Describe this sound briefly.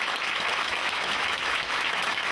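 Concert hall audience applauding steadily.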